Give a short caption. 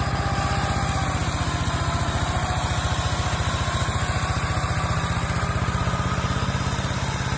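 Two-wheel hand tractor's single-cylinder diesel engine running steadily under load as its mower attachment cuts through undergrowth.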